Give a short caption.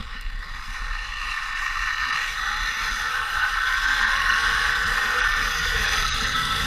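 Zipline trolley pulleys running along a steel cable under a rider's weight, with wind buffeting the microphone.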